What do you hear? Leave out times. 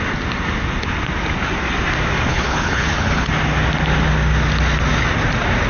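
Floodwater rushing into a cleared street storm drain, mixed with wind buffeting the microphone and scattered small taps.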